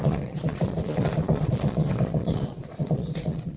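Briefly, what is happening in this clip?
Gerbil running in a wooden exercise wheel: quick pattering footfalls over a low rumble of the spinning wheel.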